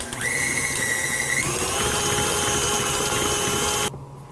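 Electric tilt-head stand mixer running as it beats a thick cream cheese and peanut butter mixture, a steady motor whine whose pitch shifts about one and a half seconds in as the speed changes. It stops abruptly about four seconds in.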